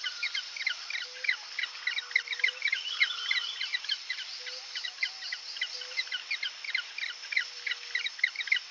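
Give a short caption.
Penguins calling.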